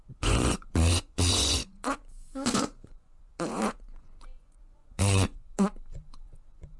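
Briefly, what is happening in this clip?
A long string of short fart sounds, one after another with brief gaps, several gliding up or down in pitch. They are spoken sentences in Flatula, a constructed language made of farts.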